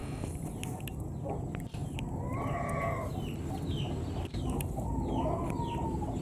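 Chickens clucking and calling, with two longer calls about two and a half and five and a half seconds in.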